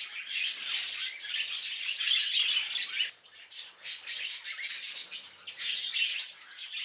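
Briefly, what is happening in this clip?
A flock of pet budgerigars chattering: a continuous, busy mix of high chirps, warbles and squawks, with wings flapping now and then.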